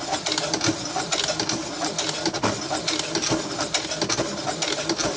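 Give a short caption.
Domestic computerized sewing machine stitching slowly through layered leather.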